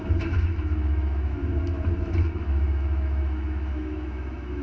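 Mini excavator's diesel engine running under hydraulic load as the boom and bucket work: a steady low drone with higher tones that come and go, and a few light clicks.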